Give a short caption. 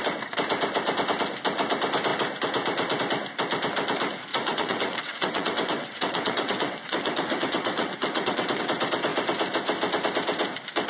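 Machine gun firing long bursts of rapid automatic fire with short pauses between bursts.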